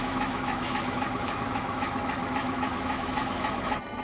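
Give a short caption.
Double-decker bus's diesel engine running steadily as the bus moves slowly past at close range.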